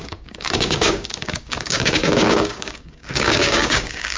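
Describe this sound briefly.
Cardboard box and packaging being torn and opened by hand.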